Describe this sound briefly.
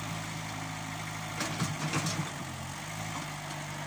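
Diesel engine of a Caterpillar E70 hydraulic excavator running steadily.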